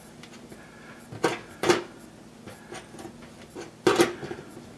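Adjustable wrench clinking against the metal mounting tab and screw of an oven bake element as the screw is tightened: a few sharp metal clicks, two about a second and a half and two seconds in, then a louder cluster about four seconds in.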